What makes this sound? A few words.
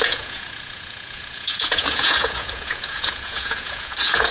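clicks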